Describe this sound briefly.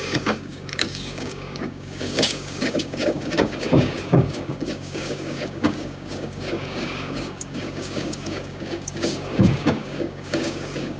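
Handling noises around a boat's raw-water strainer: scattered knocks, rubs and clicks.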